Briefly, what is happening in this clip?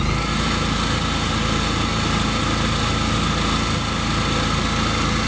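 Honda EU7000is inverter generator's fuel-injected single-cylinder engine running steadily on its first break-in run.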